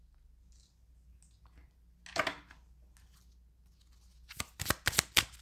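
A deck of tarot cards handled in the hands: a brief soft rustle about halfway, then a quick run of card flicks near the end as the deck is shuffled.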